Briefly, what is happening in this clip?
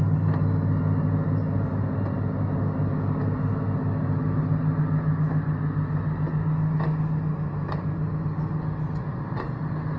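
Budd RDC diesel railcar train passing close by.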